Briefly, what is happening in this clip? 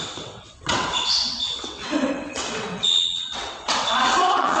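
Badminton doubles rally on a tiled court: sharp racket strikes on the shuttlecock and shoes squeaking on the floor, echoing in a large hall.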